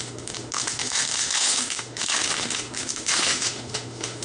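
Foil wrapper of a 2019 Topps Update baseball card pack crinkling in irregular bursts as hands tear it open.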